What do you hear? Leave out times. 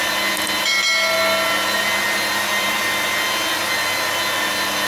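Electric angle grinder with a felt polishing wheel running steadily, buffing a glass windshield; a steady motor whine.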